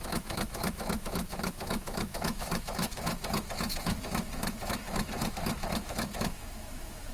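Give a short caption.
The 1982 GMC C30 pickup's engine being cranked over by its starter on a freezing cold start, with an even, rhythmic churn.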